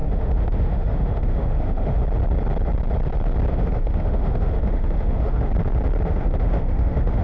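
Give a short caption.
Inside the cabin of a C6 Corvette Z06 at full throttle: the 7.0-litre LS7 V8 running at high revs, with heavy wind and road noise at 130 to 160 mph, very loud.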